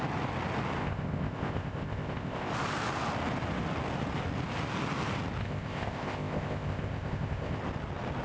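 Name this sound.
wind noise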